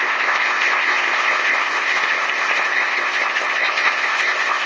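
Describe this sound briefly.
1993 Ford F-350's 7.3-litre IDI V8 diesel idling steadily, warming up after a cold start.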